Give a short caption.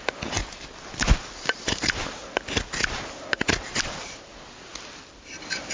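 Puukko knife carving dry spruce: irregular slicing and scraping strokes of the blade taking shavings off the wood.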